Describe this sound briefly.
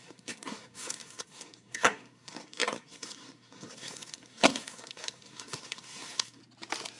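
Packing tape being cut with scissors and peeled off a cardboard box: irregular crinkling and tearing of tape and paper, broken by a few sharp clicks.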